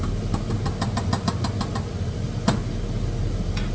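A metal spoon clicking rapidly against a cooking pot on the stove, about a dozen quick light taps in the first two seconds, then one sharper knock, over a steady low hum.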